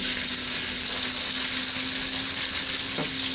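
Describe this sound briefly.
Chicken pieces sizzling steadily as they brown in hot oil in a wok.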